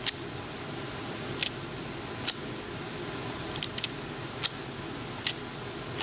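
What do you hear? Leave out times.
Scattered light clicks and creaks from handling a plastic iPad dash-mount frame in the hands, over a steady low background hum.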